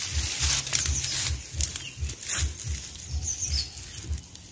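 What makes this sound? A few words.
bird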